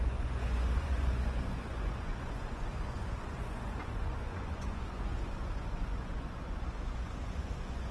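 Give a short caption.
A car driving in town traffic.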